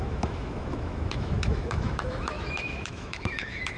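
Basketball dribbled on an outdoor court: a run of sharp, uneven bounces that come quicker in the second half.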